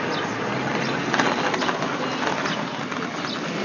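Outdoor ambience: birds chirping over a steady background hiss, with a brief cluster of faint rattles a little over a second in.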